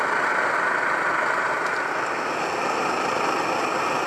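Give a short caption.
Optimus Svea brass white-gas stove burning steadily under a pot of snow being melted.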